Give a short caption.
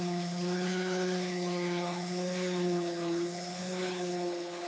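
Electric multifunction detail sander running steadily while being pushed over a wooden surface: a constant motor hum whose pitch wavers slightly as the tool is moved and pressed, with the sanding pad rasping on the wood.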